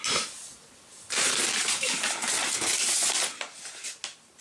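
Hands handling a Manly Patriot folding knife: a short scrape, then about two seconds of dense rustling, scraping and small clicks.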